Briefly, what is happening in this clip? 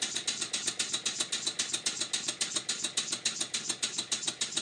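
Stuart 5A model steam engine running on compressed air on its first test run, giving a rapid, regular exhaust beat with hiss.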